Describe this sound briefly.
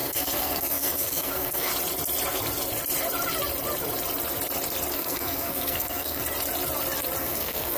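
Chicken pieces frying in masala in a large wok: a steady sizzle with scattered crackles and pops.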